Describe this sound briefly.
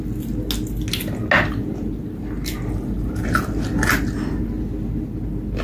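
Close-up eating sounds of rice and fried fish eaten by hand: scattered crisp clicks and crunches with chewing.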